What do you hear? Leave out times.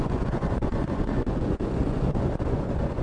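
Kawasaki Ninja 650's parallel-twin engine running steadily at highway speed, about 112 km/h in top gear, under a loud, even rush of wind and road noise.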